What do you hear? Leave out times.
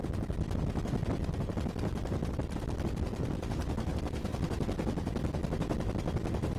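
Bell UH-1 Huey helicopter in flight, heard from inside the cabin: loud, steady rotor and turbine noise with a fast, even chop from the main rotor blades.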